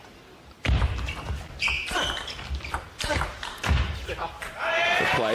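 Sharp clicks of a table tennis ball between points, with two heavy thumps about one second and about three and a half seconds in, in a large hall. Near the end a person shouts loudly.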